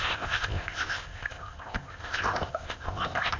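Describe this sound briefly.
Muffled underwater noise on a diving camera rising through the water: water rushing over the housing.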